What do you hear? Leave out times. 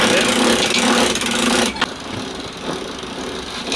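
Hand-cranked mast winch on a sailing catamaran turning.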